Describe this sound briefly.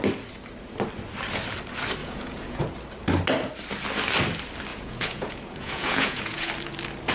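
Cardboard box being torn open by hand: packing tape ripped off, flaps folded back, and cardboard and plastic wrapping rustling as parts are lifted out. It comes as irregular rips, scrapes and knocks.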